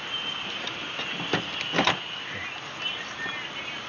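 Steady background hiss with a few knocks and rustles of handling, the loudest a pair of knocks about halfway through.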